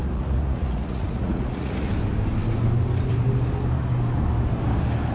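City street traffic: a motor vehicle's engine drones low and steady close by, loudest in the middle, over the general hum of passing cars.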